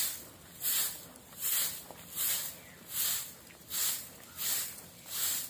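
Hand broom of long grass stalks sweeping dusty bare-earth ground: a regular swish with each stroke, about one stroke every three-quarters of a second.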